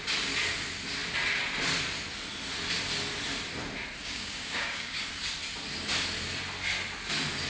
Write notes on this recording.
Being renovated house, Binaural recordings+Zoom H4n +Contact Mic.